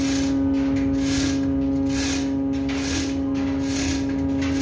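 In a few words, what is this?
chain hoist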